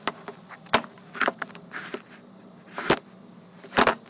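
Phone handling noise: irregular sharp clicks and knocks with short rubbing rushes as fingers and hands move on the phone near its microphone.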